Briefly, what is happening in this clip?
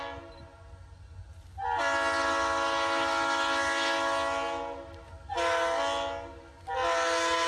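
Diesel locomotive air horn sounding a chord in long, long, short, long blasts, the standard grade-crossing signal, as the train approaches.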